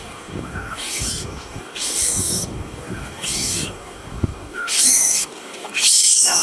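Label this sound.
animal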